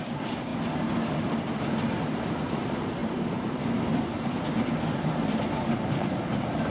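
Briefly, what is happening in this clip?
ChME3 diesel shunting locomotive passing light engine.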